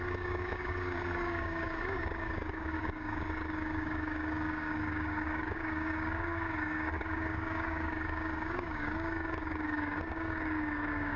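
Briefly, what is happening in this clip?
Racing sidecar outfit's engine running hard at high revs under race load.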